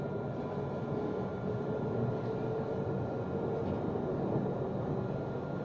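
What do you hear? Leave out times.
Inside a moving Alstom Citadis tram: steady running noise of wheels on rails with a steady whine from the traction equipment.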